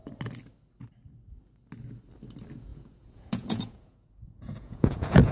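Cast aluminium castings knocked and set down on paving stones with pliers: a few light, separate metallic clinks and scrapes, then a louder, duller clatter near the end.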